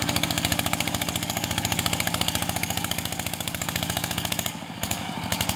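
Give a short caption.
Single-cylinder diesel engine of a two-wheel walking tractor running under load as it pulls a disc plough, its exhaust loud with a rapid, even pulse.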